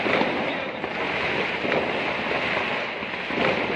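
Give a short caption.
A ground firework spraying sparks on pavement, giving a steady hiss throughout.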